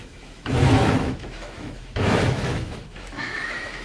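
Carpet being dragged out from under the wall edge by hand: two rough scraping pulls of under a second each, then a fainter one near the end.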